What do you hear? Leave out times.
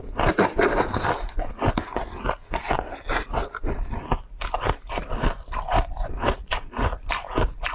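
Refrozen white ice being bitten and chewed: a dense, irregular crunching and crackling, with a metal spoon scraping into the ice now and then.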